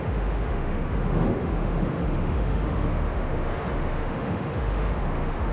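Steady, noisy rumble of a Boeing 787-9 Dreamliner's jet engines as the airliner rolls along the runway, heard from afar.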